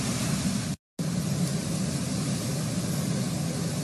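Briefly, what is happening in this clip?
Roar of a brown flash-flood torrent of mud and debris rushing down a village street, a dense steady rush.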